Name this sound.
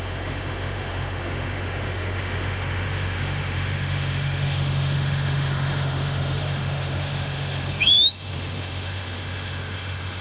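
tractor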